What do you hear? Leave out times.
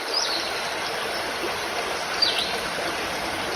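Shallow rocky creek running: a steady sound of flowing water.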